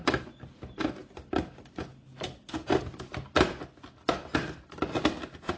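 A plastic food processor being taken apart and handled: the bowl and chopping blade knock and click irregularly, a few times a second.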